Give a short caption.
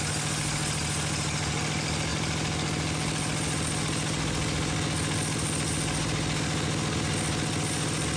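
Band sawmill running steadily, its blade ripping lengthwise through a large timber log: a constant machine hum with several steady tones and no breaks.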